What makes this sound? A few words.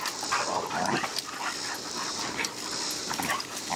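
dog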